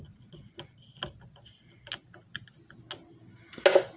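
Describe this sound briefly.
Irregular plastic clicks and knocks from a disc and the parts of a disc repair machine being handled.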